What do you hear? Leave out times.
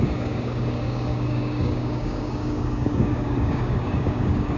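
Liebherr R 976 crawler excavator working, its big diesel engine running with a steady deep hum.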